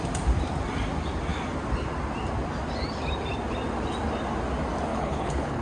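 Outdoor ambience: small birds give scattered short chirps, mostly in the first half, over a steady low background noise.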